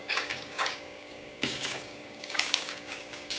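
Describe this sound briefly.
Close-up eating and table-handling noises: scattered short clicks and rustles, as from chewing and a clear plastic takeout container being handled.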